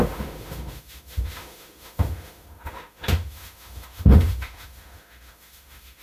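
Bernedoodle puppy being shampooed in a bathtub: hands scrubbing lathered wet fur, with several irregular dull bumps, the loudest about four seconds in.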